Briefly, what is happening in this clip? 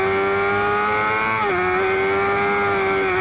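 High-revving sport motorcycle engine heard from its own onboard camera, running hard at a high pitch that climbs and sags with the throttle.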